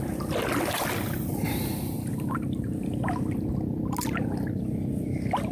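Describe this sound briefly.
Shallow seawater sloshing and lapping around a wading shore angler.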